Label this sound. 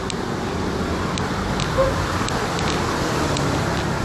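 footsteps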